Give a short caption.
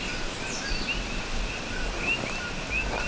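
Outdoor wildlife ambience.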